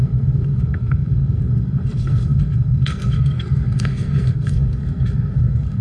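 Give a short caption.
Hand wire stripper working on 12-gauge battery leads, with the wires handled by hand: scattered small clicks and rustles.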